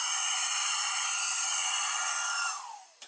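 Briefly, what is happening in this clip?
Aerosol spray-paint can hissing.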